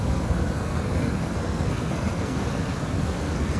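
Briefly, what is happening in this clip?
Steady rush of flowing river water and a small waterfall.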